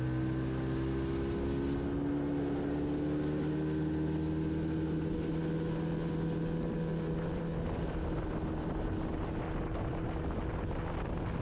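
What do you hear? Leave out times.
A small aluminum fishing boat's motor opening up to full throttle.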